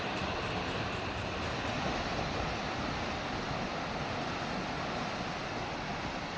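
Landslide: rock and earth pouring down a steep hillside in a steady, heavy rumble.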